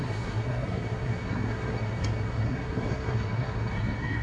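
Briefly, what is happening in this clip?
Tractor engine running steadily while pulling a slurry tanker: a steady low drone with faint whining tones above it.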